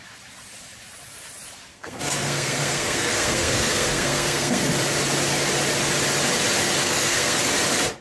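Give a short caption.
Rug cleaning work sounds.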